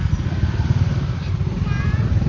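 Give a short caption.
Steady low engine rumble of vehicles moving at walking pace: the truck carrying the sound system, with motorcycles riding close alongside.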